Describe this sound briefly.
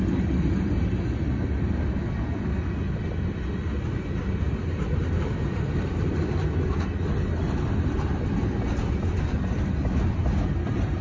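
Freight train of flatcars loaded with heavy military vehicles rolling past close by: a steady, loud rumble of steel wheels on the rails.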